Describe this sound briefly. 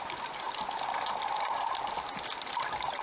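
Water sloshing and gurgling around a spearfisher's camera, first at the surface.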